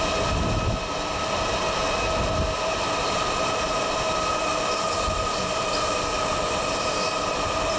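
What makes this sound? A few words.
go-kart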